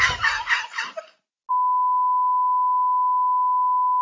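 Television colour-bars test tone: one steady, unwavering beep that starts about one and a half seconds in, holds for about three seconds and cuts off abruptly. Before it, a voice trails off in the first second, followed by a brief silence.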